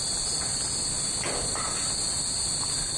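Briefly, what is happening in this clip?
A chorus of summer cicadas shrilling steadily at a high pitch.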